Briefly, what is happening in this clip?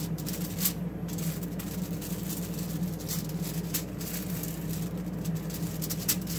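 Metal spoon clinking and scraping against a foil-lined tray while spreading sauce, with short irregular clicks throughout. A steady low hum runs underneath.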